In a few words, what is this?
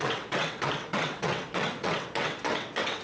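robot footsteps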